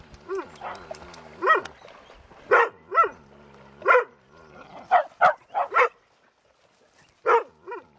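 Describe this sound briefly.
A collie barking over and over at a passing boat: sharp single barks at irregular spacing, sometimes two or three in quick succession, with a few short pauses.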